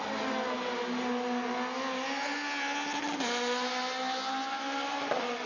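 Citroen C2 S1600 rally car's modified four-cylinder engine, straight-piped, running hard at high revs, the pitch climbing between two abrupt breaks, about three and a half seconds in and again near the end, that sound like gearshifts.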